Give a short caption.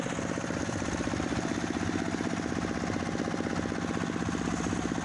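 Stationary single-cylinder diesel engines running steadily, belt-driving the alternators of homemade generator rigs.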